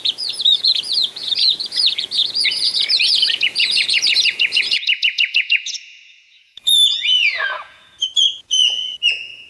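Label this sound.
chick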